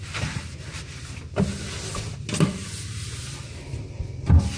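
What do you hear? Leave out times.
Dry cloth rag rubbing and wiping over a sink and its chrome fittings, a continuous soft scrubbing with scattered light knocks and a few louder bumps.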